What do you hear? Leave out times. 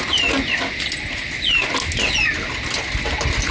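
Chickens clucking, with many short, falling, peep-like chirps repeating, over a faint steady high tone.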